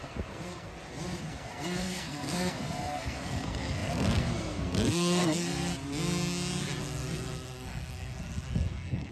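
Dirt bike engines revving, their pitch climbing and dropping again and again, with several engines overlapping and loudest about halfway through.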